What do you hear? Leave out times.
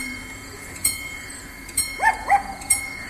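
Level-crossing warning bell ringing over and over at an even pace while the barriers are down, the sign that a train is due.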